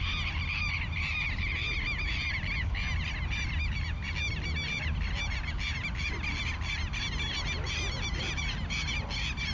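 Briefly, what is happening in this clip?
A flock of birds calling over and over in a dense chorus of short, honking calls.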